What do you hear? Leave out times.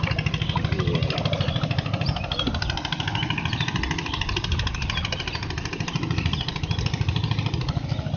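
Small engine running steadily with a fast, even pulse.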